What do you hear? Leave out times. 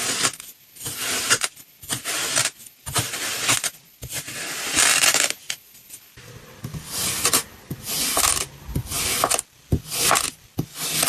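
Chef's knife slicing through molded kinetic sand.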